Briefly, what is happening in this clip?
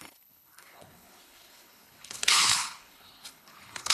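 Hand staple gun firing staples through the screen fabric into the wooden frame, one sharp shot with a brief ring each time.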